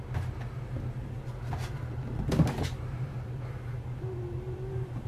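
Knocks and rattles of playing kittens bumping the frame of a fabric play tent and a ball on a wooden floor: a couple of single knocks, then a louder cluster about two and a half seconds in, over a steady low hum.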